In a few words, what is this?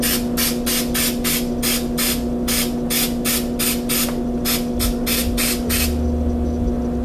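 spray can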